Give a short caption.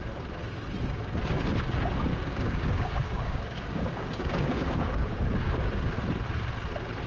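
Fishing boat under way, its engines running under steady rumbling wind noise on the microphone, with irregular surges in loudness.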